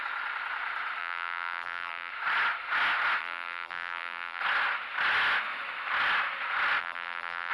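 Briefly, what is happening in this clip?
YaMZ-238 V8 diesel of a Ural truck running cold just after a winter start.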